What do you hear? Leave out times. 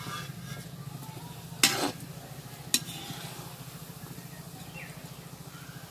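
Pakoda fritters frying in oil in a metal kadhai with a light sizzle, while a metal spatula scrapes and knocks against the pan as they are turned.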